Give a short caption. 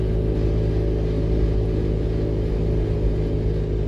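Benelli Leoncino 500 parallel-twin motorcycle engine running through a MIVV Double Gun aftermarket exhaust, heard from the rider's seat while riding.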